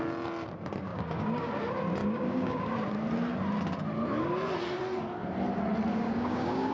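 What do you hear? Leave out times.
Drift cars in a tandem run: engines revving hard, their pitch swooping up and down with the throttle, over squealing tyres.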